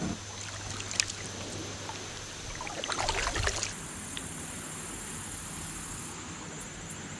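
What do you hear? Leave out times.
A few light knocks and water sloshing from a plastic kayak as it is handled on the water.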